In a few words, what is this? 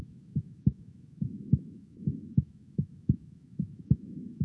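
heartbeat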